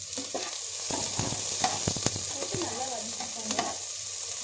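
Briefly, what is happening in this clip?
Chopped onions and green chillies sizzling in hot oil in a pressure cooker.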